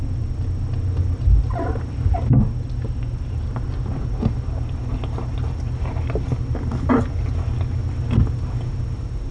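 Mother cat and kittens moving about in a fleece-lined kennel: several dull thumps and knocks, the loudest about two seconds in, over a steady low hum.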